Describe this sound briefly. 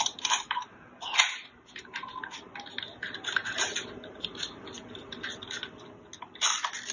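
A small Phillips screwdriver backing tiny screws out of the plastic back of an IKEA VINDRIKTNING air quality sensor: a busy run of small clicks and scrapes of the metal tip on the screw heads and the plastic casing, broken by a few short pauses.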